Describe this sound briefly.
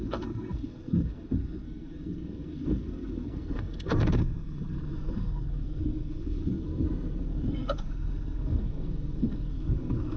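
Fishing boat's motor running steadily, with a dozen or so sharp knocks over it.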